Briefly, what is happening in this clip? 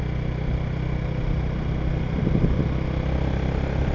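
Honda C90's small single-cylinder four-stroke engine running at a steady cruise, with a few short loud clatters along the way.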